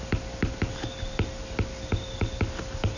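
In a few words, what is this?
stylus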